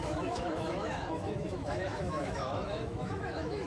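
Several people's voices chatting, no single clear speaker, over a steady low rumble.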